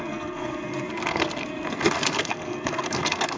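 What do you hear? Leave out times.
A refrigerator door's ice dispenser running.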